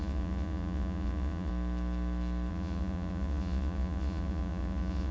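Steady electrical mains hum picked up by the recording setup, one unchanging buzzy tone with many overtones.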